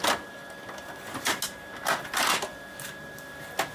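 Sharp plastic clicks and clacks from a Kyocera 5551ci copier's paper cassette as its paper guides are moved and set: about six clicks, some in quick pairs.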